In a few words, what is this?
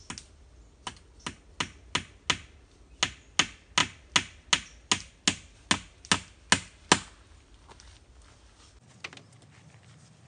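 wood chopping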